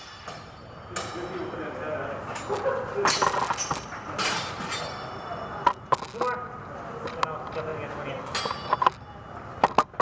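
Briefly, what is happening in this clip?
Longsword blades clashing now and then: scattered sharp metallic clinks with a brief ring, over indistinct background voices.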